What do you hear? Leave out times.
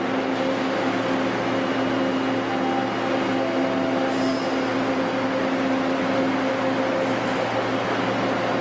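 TTC subway train running, a steady rumble with a constant hum.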